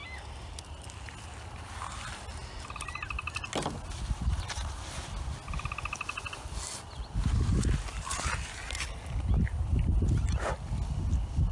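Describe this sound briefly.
Frogs calling repeatedly.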